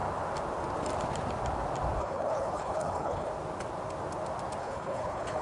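Scattered light ticks and clicks over a steady outdoor background noise.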